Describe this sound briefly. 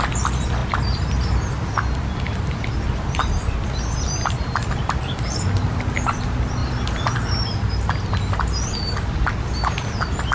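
Brown-headed cowbirds pecking seed from a dish feeder: a scatter of light clicks. Short high bird chirps and whistles come and go over a low steady rumble.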